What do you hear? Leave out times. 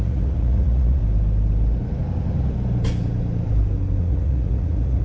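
Rollback tow truck's engine idling with a steady low rumble.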